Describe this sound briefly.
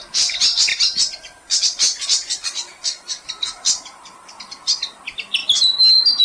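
Malaysian pied fantails calling: dense runs of high chirps and quick down-slurred notes.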